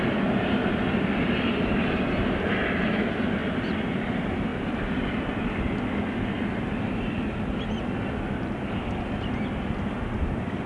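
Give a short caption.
Steam double-header of LNER A1 Pacific 60163 Tornado and GWR King 6024 King Edward I running with a long train, heard from a distance as a steady rumble with no distinct exhaust beats. It slowly fades as the train draws away.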